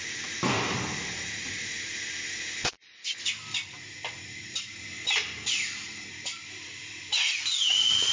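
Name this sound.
blow moulding machine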